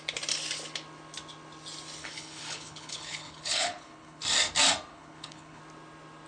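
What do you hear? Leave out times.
Hacksaw cutting an aluminium antenna element clamped in a bench vise, trimming it to a corrected length mark.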